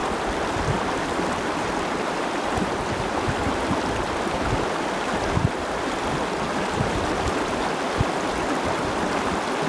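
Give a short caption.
Shallow, fast river rushing steadily over a rippled riffle close by, with a few brief low thumps scattered through.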